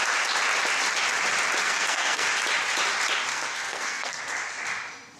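Audience applauding, with many individual claps, dying away about four and a half seconds in.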